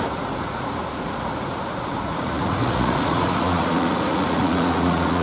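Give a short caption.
Two-car diesel multiple unit pulling away from the station.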